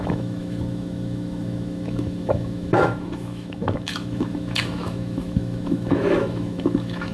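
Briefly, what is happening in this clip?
Close-miked eating sounds: sipping green tea from a glass and chewing the last of a toasted sandwich.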